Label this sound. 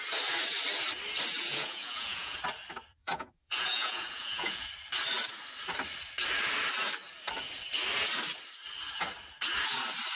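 saw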